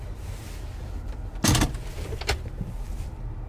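Ford F-150's engine idling steadily, a low rumble heard from inside the cab. About one and a half seconds in there is a sharp click, followed by a smaller one a little under a second later.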